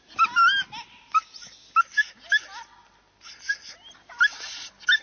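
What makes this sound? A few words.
dog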